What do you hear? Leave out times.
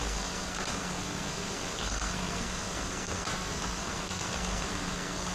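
Computer keyboard being typed on: scattered, irregular key clicks, a shell command being entered, over a steady low hum and hiss.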